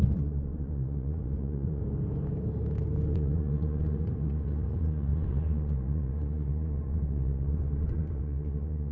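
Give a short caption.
Car interior noise while driving: a steady low engine drone and tyre noise on a wet road, heard from inside the cabin.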